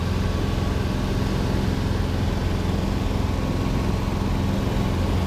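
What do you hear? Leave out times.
Cessna 150's four-cylinder Continental O-200 engine and propeller droning steadily in flight, heard from inside the cabin. The engine note jumps to a different pitch several times.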